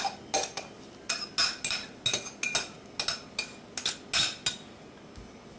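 Metal fork clinking and scraping against a glass dish and glass mixing bowl as thawed spinach is scraped out, a quick uneven run of sharp clinks that stops a little under five seconds in.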